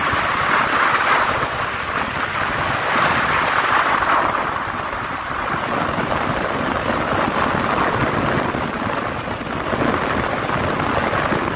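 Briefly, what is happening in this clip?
Wind rushing over the microphone of a moving Royal Enfield Himalayan 411 motorcycle, with the bike's engine running underneath.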